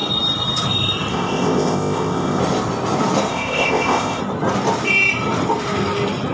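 A Kolkata street tram running, heard from inside the wooden car: a steady rumble and rattle of the car on its rails. A high tone fades out about a second in, and brief high-pitched tones come twice around the middle.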